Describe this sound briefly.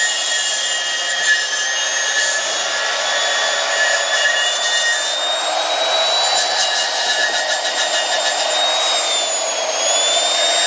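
Angle grinder running as it grinds down the brazed and welded joint around a pipe nipple on a steel propane cylinder, its whine dipping in pitch several times as the disc is pressed into the metal.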